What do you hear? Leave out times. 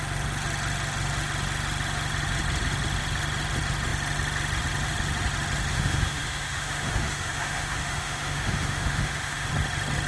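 2021 Mazda Miata's four-cylinder engine idling steadily with the hood up: an even low hum that does not change.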